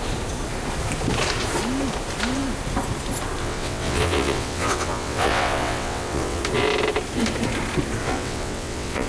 Concert Hall Silence Ambiance
A polite crowd making minute noises in an echoing concert hall. Made of multiple audio clips spliced together, in hopes that most transitions are seamless, and those that aren't can be easily edited. Taken with a black Sony IC recorder, at Boettcher Concert Hall with the Denver Young Artists Orchestra. God bless!
coughing, minimal, silence, background, concert-hall, ambiance, atmosphere, whispering, clear-throat, crowd